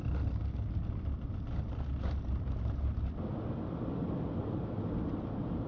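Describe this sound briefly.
Steady road and engine noise inside a moving campervan's cab, with a heavy low rumble.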